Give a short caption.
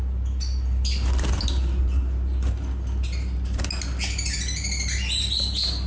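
Lovebirds chirping.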